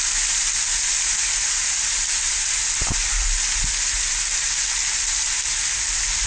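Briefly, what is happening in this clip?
Steady rain falling during a thunderstorm, an even hiss throughout.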